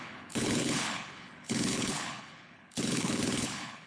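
German MG42 machine gun firing four short bursts a little over a second apart, each a rapid rip of shots at the gun's very high rate of fire, about 1,200 rounds a minute, lasting about half a second and trailing off in a fading echo.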